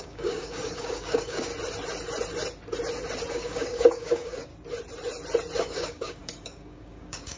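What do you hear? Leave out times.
Chopsticks scraping and pressing mashed squash through a wire-mesh strainer: a continuous rasping scrape with many small clicks against the mesh.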